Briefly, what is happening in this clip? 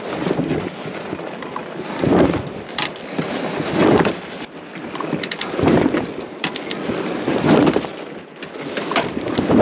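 Water rushing and splashing along the hull of an Alberg 30 sailboat moving slowly under sail.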